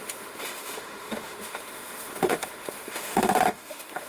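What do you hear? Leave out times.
Short clattering knocks as a glass cooktop is handled and set into its worktop cut-out.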